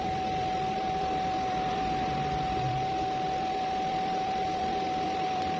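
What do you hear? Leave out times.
TIG welding arc from a Stahlwerk InMIG-6LV multi-process welder, burning steadily as filler rod is fed into a steel joint.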